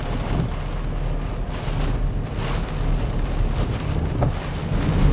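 Hurricane-force wind blowing in gusts with driving rain, and the wind rumbling heavily on the microphone; the gusts rise and fall and are strongest near the end.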